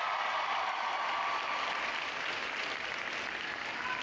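Large crowd applauding, dense clapping that eases off slightly near the end.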